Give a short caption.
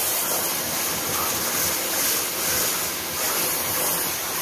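Pressure-washer jet of water spraying onto styrofoam hydroponic boards, a steady hiss of water as the dirt is blasted off the foam.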